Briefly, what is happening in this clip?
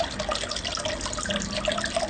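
Aquarium water trickling and bubbling steadily with many small drips and splashes, the sound of a tank's filter or aeration running.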